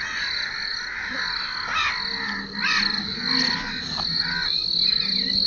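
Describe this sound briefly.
Insects trilling steadily at one high pitch, with scattered short bird chirps over it.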